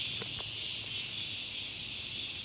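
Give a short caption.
Summer cicadas and other insects singing together in a steady chorus, a continuous high-pitched drone.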